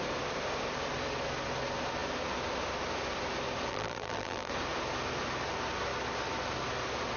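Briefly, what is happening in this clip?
Tunnel-washing rig's high-pressure nozzles spraying water against the tiled tunnel ceiling and walls: a loud, steady hiss of spray over the running engine and pump that drive it.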